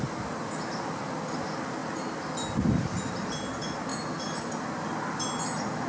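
Metal wind chimes tinkling on and off with short high rings, over a steady background hiss, with a brief low thump about three seconds in.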